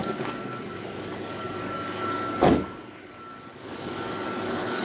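Ford E450 bus engine idling just after a cold start in 22°F weather, with a steady high tone running alongside. A loud thump about two and a half seconds in, the bus door shutting.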